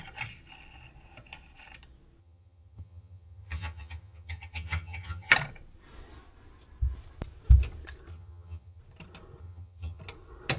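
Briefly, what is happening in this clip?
Irregular clicks, clinks and knocks of hand tools and small hard parts being handled during repair work, with a few dull thumps.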